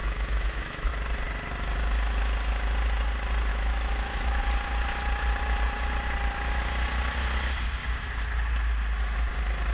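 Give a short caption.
Kart engine running hard on track, its pitch rising and falling with speed and easing off briefly a few times, over a heavy low rumble from the kart's vibration on the onboard camera.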